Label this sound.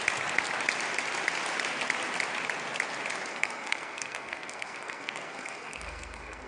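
applause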